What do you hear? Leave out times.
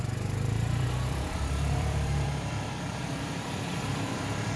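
Yamaha Rhino side-by-side's engine running as it drives along.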